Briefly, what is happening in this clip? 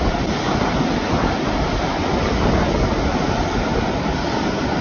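Heavy typhoon-driven surf breaking over and around rocks, a steady, unbroken rush of churning water and foam.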